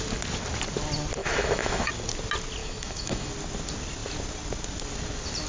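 Small wood campfire crackling, with irregular sharp pops over a faint outdoor background; the loudest pop comes a little over two and a half seconds in.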